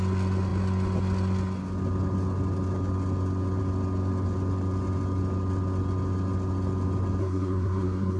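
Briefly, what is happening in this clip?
Outboard motor on an inflatable boat running steadily at cruising speed.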